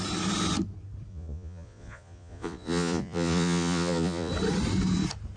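Craftsman cordless drill running a small bit through the plastic wall of an Igloo cooler, in two runs: a short one that stops under a second in, then a longer one from about two and a half seconds in until just past five seconds.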